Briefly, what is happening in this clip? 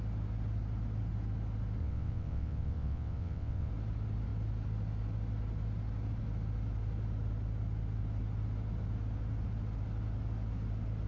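Steady low drone of an airport apron bus driving, heard from inside the cabin.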